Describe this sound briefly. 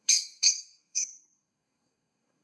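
Peach-faced lovebird giving short, shrill, high-pitched chirps, some single and some in quick runs of three to six.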